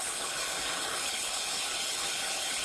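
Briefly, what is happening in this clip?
Wood lathe running while a hand-held turning tool cuts the edge of a spinning bocote pendant blank, rounding its corner over.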